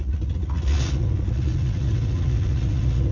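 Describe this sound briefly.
Old pickup truck's engine running at idle.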